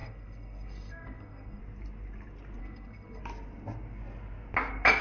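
Water poured from a cup into a glass of syrup and ice cubes, with faint drips and ticks. Two sharp knocks near the end are the loudest sounds.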